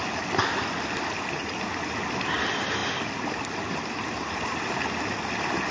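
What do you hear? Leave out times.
Shallow river water flowing steadily over stones.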